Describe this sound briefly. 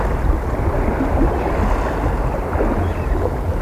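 Wind rumbling on the microphone over open water, a steady deep noise with the wash of small waves.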